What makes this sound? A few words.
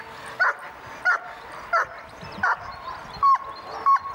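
dog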